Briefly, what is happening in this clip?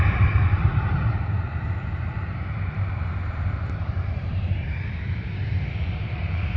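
Distant jet airliner engines running at taxi power under a heavy, steady low rumble.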